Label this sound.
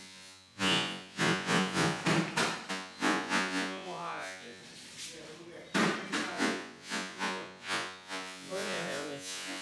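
knocking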